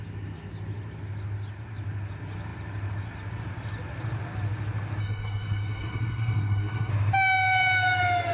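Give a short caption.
Pakistan Railways HGMU-30 diesel locomotive passing at high speed: a short horn blast.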